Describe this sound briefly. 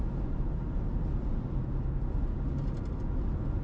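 A road vehicle driving along, with steady engine and road noise.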